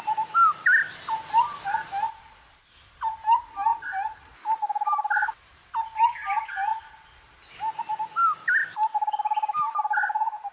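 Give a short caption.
Indian scimitar babbler calling.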